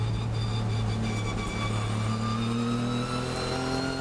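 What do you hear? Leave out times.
Nissan GT-R GT3 race car's twin-turbo V6 at full throttle, heard from inside the cockpit, rising in pitch through the gears with three quick upshifts.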